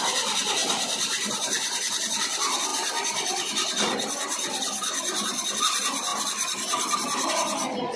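Hand hacksaw cutting through a square metal pipe held in a bench vise, with a steady rasping of back-and-forth strokes.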